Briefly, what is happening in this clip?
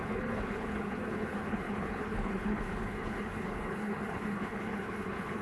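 Excavator's diesel engine running steadily with a constant low hum while the arm and bucket dig, heard from inside the operator's cab.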